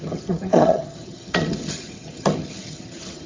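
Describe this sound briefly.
Pork in sweet soy sauce (babi kecap) frying and sizzling in an aluminium wok.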